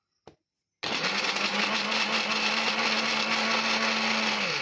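Electric mixer grinder with a stainless steel jar, switched on about a second in and running loud and steady at full speed. It is switched off near the end, its hum dropping in pitch as the motor spins down.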